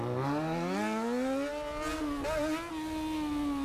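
Yamaha XJ6 inline-four motorcycle engine through its loud aftermarket exhaust, revving up hard under acceleration. The note climbs steadily for about two seconds, breaks briefly about two and a half seconds in, then holds and slowly sinks as the throttle eases.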